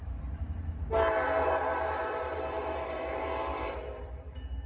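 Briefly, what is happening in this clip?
Norfolk Southern SD70ACe diesel locomotive's air horn sounding two long blasts, a short one and a long one, the grade-crossing signal. Under the horn runs the low rumble of the diesel engines as the train rolls slowly closer.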